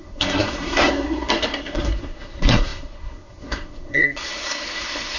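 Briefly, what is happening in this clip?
Oven door being shut with a few knocks and clatters.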